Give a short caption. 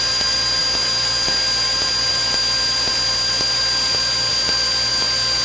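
Steady in-flight cockpit noise of a Cessna 172N cruising: a constant low engine and propeller drone under hiss, with a faint, unchanging high whine.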